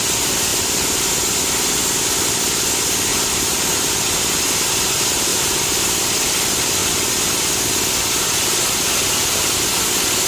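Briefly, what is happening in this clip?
Dried areca nut pulverizing machine, driven by an 8 HP diesel engine, running steadily and loudly while nuts are hand-fed into its hopper.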